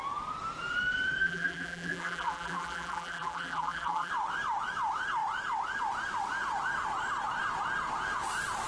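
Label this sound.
police siren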